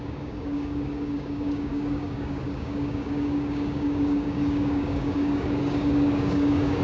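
A freight train headed by two ÖBB electric locomotives, the lead one a class 1116 Taurus, approaches and draws alongside, growing steadily louder. A steady hum runs through the rumble of the train.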